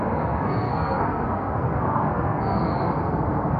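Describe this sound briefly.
Steady outdoor background rumble.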